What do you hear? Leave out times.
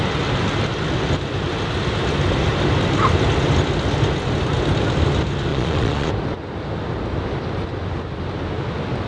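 Steady rush of breaking surf mixed with wind noise on the microphone.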